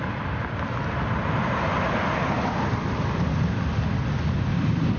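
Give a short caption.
Boeing 787 jet airliner's engines, a steady jet rumble that grows louder as the aircraft comes closer.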